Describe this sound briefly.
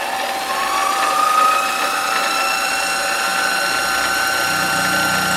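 A click.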